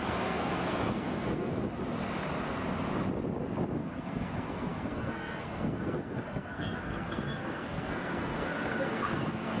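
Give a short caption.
Steady outdoor traffic noise, with wind buffeting the microphone.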